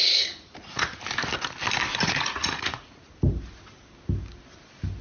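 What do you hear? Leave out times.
Rustling and rubbing handling noises with scattered clicks.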